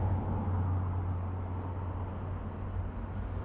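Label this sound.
road traffic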